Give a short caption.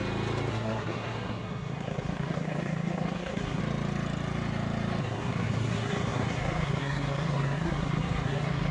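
Craftsman riding lawn tractor's engine running steadily as the tractor drives along.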